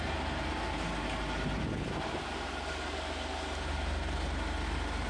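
Steady low rumbling hum of a train standing at the platform, heard from inside a carriage, with its diesel engine idling. There is a brief thud about two seconds in.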